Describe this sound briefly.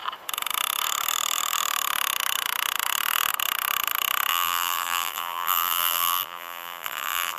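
Multiplier fishing reel's drag and ratchet running as a big hooked fish pulls line off, with several louder spells. The angler takes the fish to be a shark.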